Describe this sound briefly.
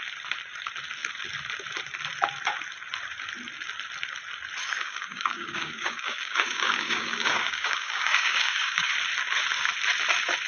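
Marinated chicken pieces sizzling as they fry in hot oil in a stainless steel pan.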